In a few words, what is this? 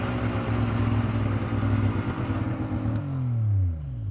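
snowmobile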